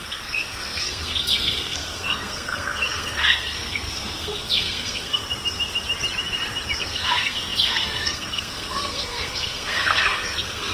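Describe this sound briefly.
Nature ambience of many birds calling and chirping, some in rapid trills, over a steady high-pitched insect drone.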